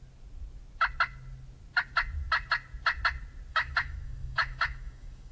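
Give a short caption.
Wild turkey yelps.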